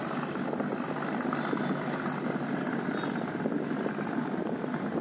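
Boat engines running with a steady, dense drone and no breaks.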